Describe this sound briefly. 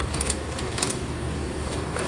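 Sewer inspection camera's push cable being fed down a drain line: scattered clicks and light knocks over a steady low mechanical hum.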